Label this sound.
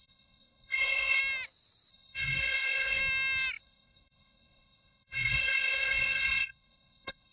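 porcupine, elk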